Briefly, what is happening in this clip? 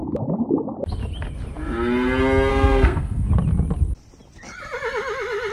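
A series of farm animal calls. First comes a low muffled stretch and a long, drawn-out call.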